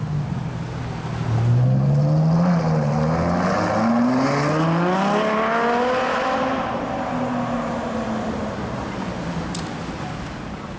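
Mansory-tuned Ferrari 812 Superfast's V12 driving off, its pitch rising in two pulls with a short dip between, then holding steady and fading as it gets farther away.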